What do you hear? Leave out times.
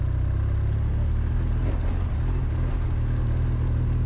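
BMW R1200GS boxer-twin engine running steadily as the motorcycle rides a dirt road, under a constant rush of riding noise.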